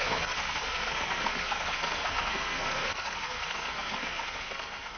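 Running water trickling steadily, fading out near the end.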